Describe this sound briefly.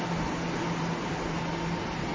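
Taiwan Railways EMU700 electric multiple unit pulling out of the station past the platform.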